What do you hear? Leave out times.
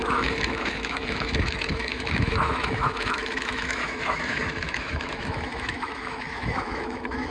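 Child's battery-powered ride-on toy motorcycle running, its small electric motor humming steadily as its plastic wheels roll over gravel.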